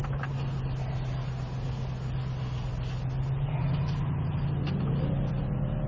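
Ford Raptor pickup's engine running low and steady as the truck creeps forward, heard from inside the cab. About four and a half seconds in, a rising engine note joins it as the truck ahead accelerates hard away from the start.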